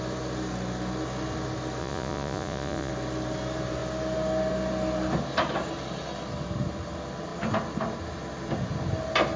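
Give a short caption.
Komatsu PC200LC hydraulic excavator's diesel engine running steadily under digging load.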